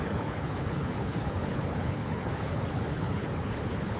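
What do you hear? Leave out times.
Water pouring through the open spillway gates of the Sardar Sarovar Dam, a loud, steady rushing noise, heaviest in the low end.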